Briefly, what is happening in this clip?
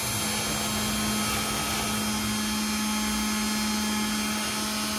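CNC 3018 Pro's spindle motor running at a steady pitch while its engraving bit cuts letters into a plastic sheet.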